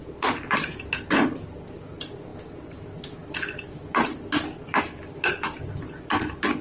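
Wooden spoon stirring cashews around a dry nonstick pan as they dry-roast, making sharp knocks and clicks on the pan. There are a few near the start, then they come quickly and steadily from about three and a half seconds in.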